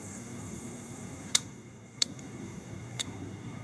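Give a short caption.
Shirogorov F95 flipper knife being flipped open and closed: six sharp metallic clicks, irregularly spaced, as the blade snaps into its stop and clicks shut.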